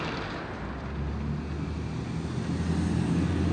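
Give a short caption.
MAN articulated city bus pulling away from a stop and accelerating.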